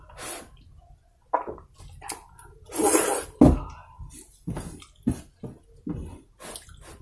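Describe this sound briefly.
Fingers squishing and scraping soft, wet fena bhat (rice in its starchy water) around a steel plate.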